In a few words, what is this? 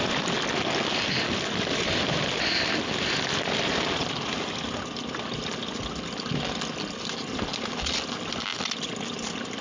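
draining water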